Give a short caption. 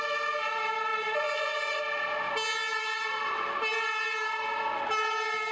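Emergency vehicle sirens.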